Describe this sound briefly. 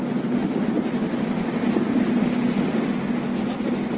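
Ship's engine running with a steady hum while the vessel is under way, with wind noise on the microphone over it.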